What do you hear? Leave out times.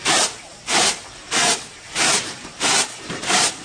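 Rice grain being worked in a round flat winnowing tray.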